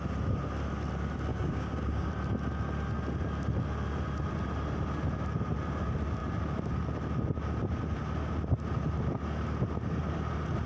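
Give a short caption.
Steady running noise of a moving road vehicle: engine and road noise with wind buffeting the microphone, and a steady high whine over it.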